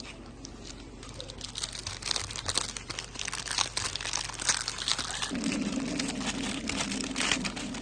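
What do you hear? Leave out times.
Rustling and splashing of clothes being hand-washed in a plastic basin of soapy water.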